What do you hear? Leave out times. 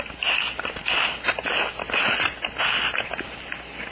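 Handling noise from a handheld camera being adjusted.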